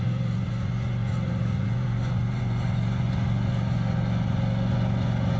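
Small petrol engine running at a steady speed, its note unchanging throughout.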